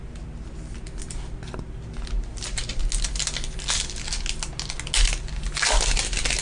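Light rustles and clicks of a card being slid into a plastic sleeve, then the foil wrapper of a 2019 Topps WWE Undisputed trading card pack crinkling and tearing as it is ripped open by hand, loudest about four and a half to five and a half seconds in.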